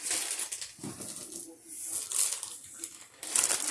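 Packaging crinkling and rustling on and off as items from the box are handled.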